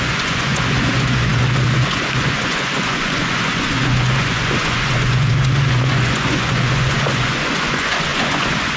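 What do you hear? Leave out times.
Steady rain falling, a soft even hiss with scattered drop ticks.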